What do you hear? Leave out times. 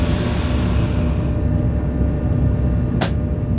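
Inside the cab of an ÖBB class 1016 (Siemens Taurus) electric locomotive on the move: a low steady rumble of the running gear, with whining tones from the drive that slide slowly down in pitch, and scattered sharp clicks.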